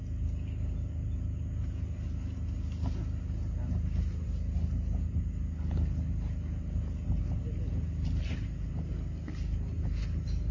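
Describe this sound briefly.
A steady low mechanical drone, like an engine running, with scattered faint clicks.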